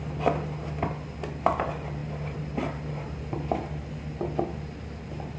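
Small carton of all-purpose cream being handled and torn open by hand: a scattered series of faint short clicks and crinkles over a low steady hum.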